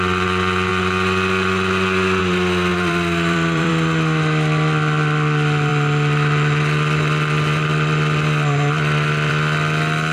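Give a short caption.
Small mini-moto racing motorcycle engine running hard and continuously, its pitch falling and rising with the throttle through a lap.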